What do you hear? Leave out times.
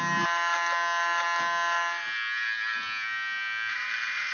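Electric hair clippers buzzing steadily as they cut hair.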